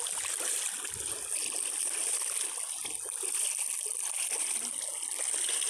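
Shallow stream running over pebbles, a steady rush of flowing water, with one short click about one and a half seconds in.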